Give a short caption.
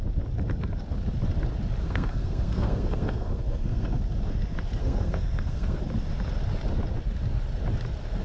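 Loud, steady wind buffeting a moving bicycle's action-camera microphone, a low rumbling rush with a few faint short clicks now and then.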